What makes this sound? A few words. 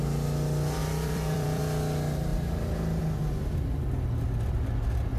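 car engine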